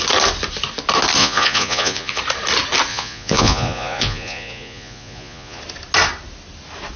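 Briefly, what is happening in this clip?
Handling noise from a phone being gripped and repositioned close to its microphone.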